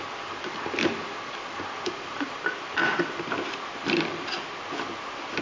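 Scattered plastic clicks and taps from a lens-shaped travel mug and its lens-cap lid being handled, the sharpest about two and a half seconds in.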